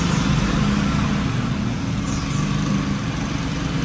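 Steady road traffic noise from passing vehicles: a continuous low rumble of engines.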